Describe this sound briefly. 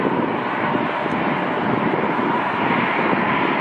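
Twin-engine jet airliner's engines heard from behind as it rolls away down the runway: a broad roar with a faint steady whine.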